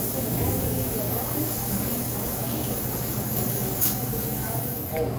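Busy restaurant room tone: indistinct voices of diners and staff over a steady hum and high hiss, with one sharp click about four seconds in.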